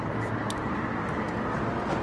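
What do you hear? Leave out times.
Steady traffic noise from vehicles crossing a highway bridge overhead, with a low hum and a few faint clicks.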